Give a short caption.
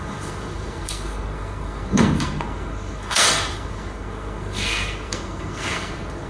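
Plastic-and-metal joints and latches of a child's convertible balance bike/tricycle with push handle clicking as it is folded by hand: five sharp clicks.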